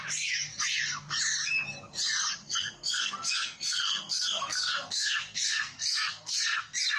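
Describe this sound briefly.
Juvenile long-tailed macaque screaming in distress while a larger macaque grips and holds it down.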